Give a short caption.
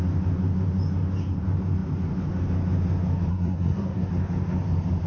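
Tram heard from inside the car as it runs along a city street: a steady low rumble of wheels on rails and running gear.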